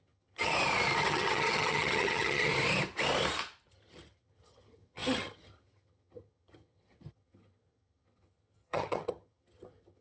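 Cordless drill running a paddle bit into a wooden beam for about three seconds, its motor whine sagging in pitch under load and then rising again before it stops. A few sharp knocks follow near the end.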